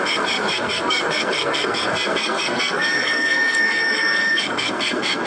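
1/16 scale RC tank running, its engine sound steady and rhythmic at about five or six beats a second. A thin high steady tone joins about two and a half seconds in and stops after about a second and a half.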